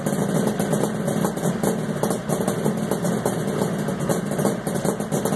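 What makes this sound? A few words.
motorcycle engine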